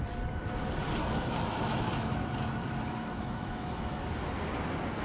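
A roller coaster train running along its steel track: a steady rumble with a faint whine that fades about four seconds in.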